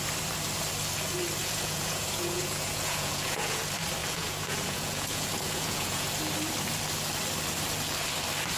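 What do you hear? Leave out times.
Mixed vegetables sizzling and frying in a frying pan as they are stirred with a spatula. A few sharp knocks of the spatula against the pan stand out over the steady hiss.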